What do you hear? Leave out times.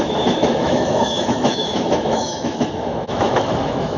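Express passenger train passing close by, its wheels running loudly on the rails.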